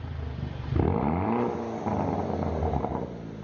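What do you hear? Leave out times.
2009 Mini Cooper S's 1.6-litre turbocharged N14 four-cylinder.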